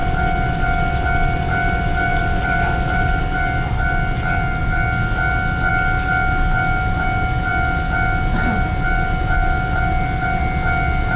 Zhongzheng W. Rd., Dacun Township - Next to the railway crossing
Next to the railway crossing, sound of the birds, Traffic sound